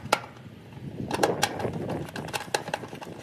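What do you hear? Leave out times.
Screwdriver clicking and scraping on the sheet-metal mounting strap of an air conditioner's run capacitor as the strap screw is driven tight, in irregular sharp clicks with handling noise between them.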